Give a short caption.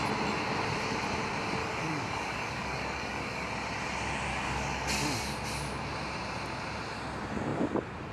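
Street traffic.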